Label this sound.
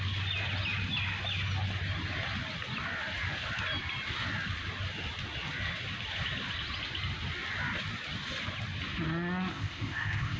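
birds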